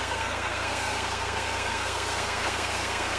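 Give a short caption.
An engine running steadily with a low hum.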